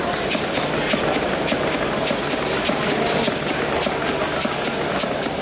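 Model multi-cylinder engine with an open crankshaft running, a fast, slightly uneven ticking from its moving parts over a steady hiss.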